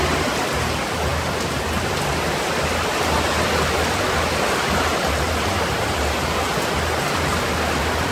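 Heavy tropical downpour with wind: a steady hiss of rain pouring onto a corrugated metal roof overhead and onto the wet ground, with an uneven low rumble of wind gusting on the microphone.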